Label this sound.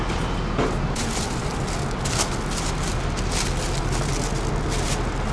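plastic bag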